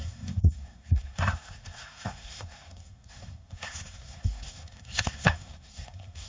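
Pages of a paperback book being leafed through and turned by hand: a series of short paper rustles and flaps, with a few soft knocks as the book is handled.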